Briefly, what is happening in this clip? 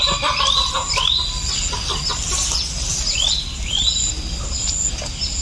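Birds calling in repeated short chirps that drop in pitch.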